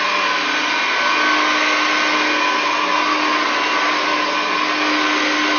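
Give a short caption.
Vax Life 18-volt cordless upright vacuum cleaner running on carpet, its motor and brushbar giving a steady high whine over a rush of airflow as it is pushed back and forth.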